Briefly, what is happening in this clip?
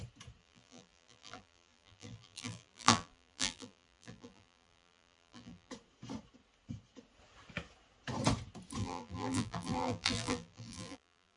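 Irregular light knocks and taps as a thin framed filter panel is handled and fitted against the underside of a wooden kitchen cabinet.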